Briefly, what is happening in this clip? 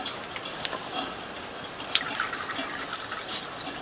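Water poured from a plastic jug through a funnel into the boiler of a Metre Maid miniature steam locomotive, filling it.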